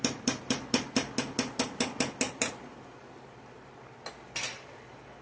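A metal spoon tapped rapidly on the rim of a cooking pot, about sixteen quick clinks at roughly five a second for three seconds, knocking bacon grease off into the beans. Then a couple of lighter clinks as the spoon is laid down on the counter.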